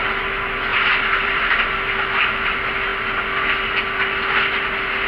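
Cabin noise of a city bus: a steady hum under a haze of noise, with scattered, irregular light clicks and rattles.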